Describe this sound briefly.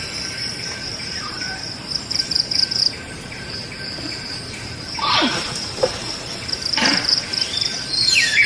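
Outdoor nature ambience: a steady, pulsing insect trill of the cricket kind.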